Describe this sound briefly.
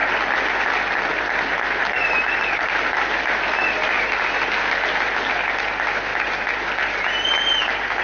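Long, sustained applause from a large crowd of students clapping in a hall, dense and even, with scattered short high-pitched calls over it.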